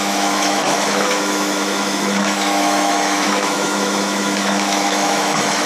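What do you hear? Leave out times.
Bosch electric hand mixer running steadily with its spiral dough hooks working a thick mixture in a stainless steel bowl, a constant motor hum. A few sharp knocks break through now and then.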